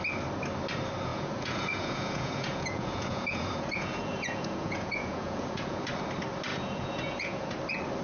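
A marker writing on a lightboard, squeaking in a string of about a dozen short, faint chirps. Some of the chirps slide in pitch with the pen strokes, and a few soft taps fall between them.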